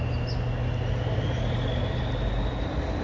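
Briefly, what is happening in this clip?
Freight train rolling through the yard.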